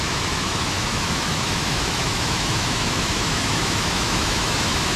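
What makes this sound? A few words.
waterfall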